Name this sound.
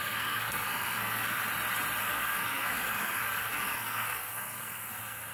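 truck engine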